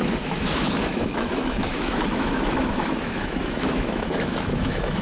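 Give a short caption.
Mountain bike rolling down rough dirt singletrack: continuous tyre noise on dirt and gravel, with frequent clattering knocks as the bike jolts over rocks and bumps, and a few brief hisses.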